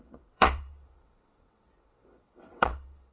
Sound effects > Objects / House appliances
FOODGware-Blue Snowball Microphone, CU Pint Glass, Knock Over, No Liquid Spill, Pick Up, Bar Nicholas Judy TDC
A pint bar glass knocking over without liquid spilling and picking up.
Blue-brand, Blue-Snowball, knock-over, pint, bar, pick-up, foley, glass